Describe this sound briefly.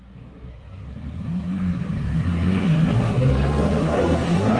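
Subaru WRX's turbocharged flat-four accelerating hard through a Tomei Expreme titanium single-exit exhaust, its note climbing in pitch as it drives past, echoing off the concrete of a parking garage.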